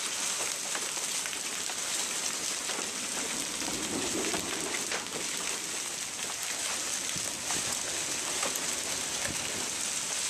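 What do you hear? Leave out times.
Heavy storm rain pouring down in a steady, dense hiss, with many sharp ticks of drops striking hard surfaces close by.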